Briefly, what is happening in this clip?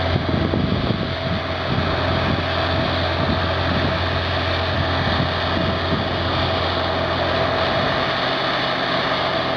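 Caterpillar D11N bulldozer with a Cat C27 ACERT V12 diesel running steadily under load as it pushes a large load of dirt downhill.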